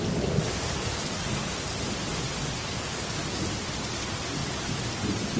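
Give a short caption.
Steady rain falling on forest foliage.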